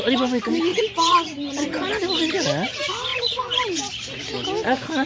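Budgerigars chirping and chattering over a mix of indistinct human voices and lower, cluck-like calls.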